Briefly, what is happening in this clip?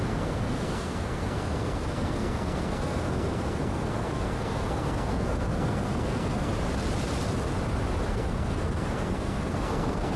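A steady, even rush of strong wind and breaking surf, with a few brief brighter hisses.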